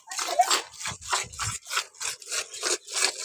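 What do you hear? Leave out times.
Hand-milking a Kankrej cow: jets of milk squirting from the teats into milk already in a steel bucket, in a quick, even rhythm of short hissing spurts.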